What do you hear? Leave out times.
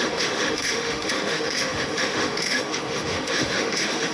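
Milling machine spindle running with a tap drill boring a shallow blind head-stud hole in an LS engine block, a steady machine whine with dense crackling ticks of the bit cutting. The spindle starts suddenly.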